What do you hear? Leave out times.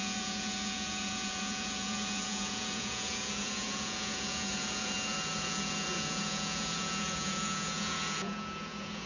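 Steady whir and hiss of running shop machinery, with a few faint whining tones that shift slightly in pitch.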